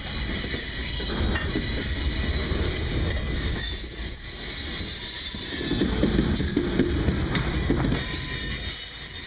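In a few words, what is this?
freight train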